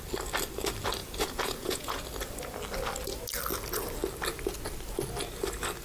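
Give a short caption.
Close-miked eating of noodles and momos: steady chewing and biting, with many short crunches and clicks throughout.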